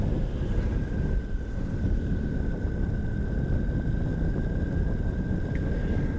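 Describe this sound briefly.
Motorcycle engine running as the bike rides along, with a steady dense low rumble.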